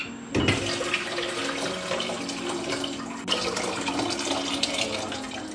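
Hot water poured out of a glass jar of plums, held closed by its lid, into an empty metal pot: a steady splashing stream that starts about half a second in, breaks briefly about three and a half seconds in and then runs on. This is the soaking water being drained off so it can be reboiled.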